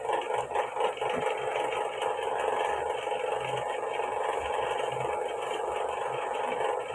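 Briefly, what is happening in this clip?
Steady background hum.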